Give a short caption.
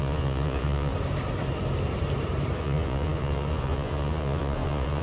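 Fireboat's diesel engines running steadily, a low even rumble.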